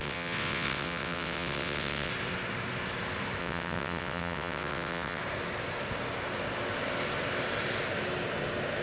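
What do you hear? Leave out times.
Diesel freight locomotives running as the train moves past, a steady engine rumble with a low hum that grows gradually louder.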